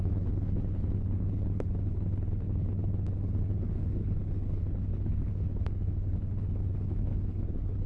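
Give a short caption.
Harley-Davidson Low Rider's V-twin engine running steadily under the rider at cruising speed, with wind rushing past.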